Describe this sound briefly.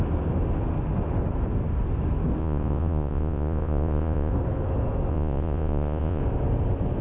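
Steady wind and road noise from a motorbike on the move, with a faint engine hum underneath.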